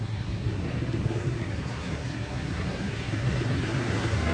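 A motor vehicle engine running on the street with a steady low rumble that grows louder from about three seconds in, as if drawing closer.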